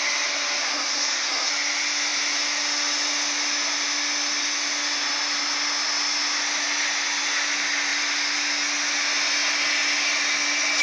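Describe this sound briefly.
Wood router motor on a CNC router running at steady high speed, a 1/8-inch ball-nose bit taking a light finishing pass through the wood: a steady hum under a high whine and hiss.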